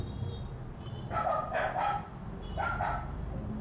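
A dog barking, three short barks about a second apart.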